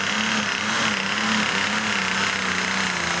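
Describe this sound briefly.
Modified diesel pulling tractor working under full load on a pull.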